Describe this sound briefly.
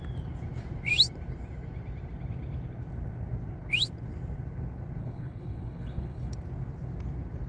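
Saffron finch giving short, sharp upward-sweeping chirps, four in all.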